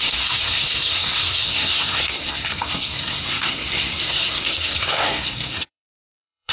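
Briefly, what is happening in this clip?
Breaded chicken cutlets deep-frying in hot oil in a wok: a steady, dense sizzle with small crackles.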